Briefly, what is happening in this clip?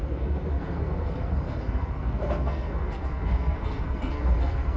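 Cabin noise of a Kintetsu 19200 series limited express car, rebuilt from 1974 12200 series stock, running at speed: a steady low rumble with a few faint clicks from the wheels.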